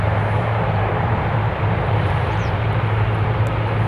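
Two military helicopters, a Mi-24 among them, hovering low and lifting off: a steady wash of turbine and rotor noise over a continuous low drone.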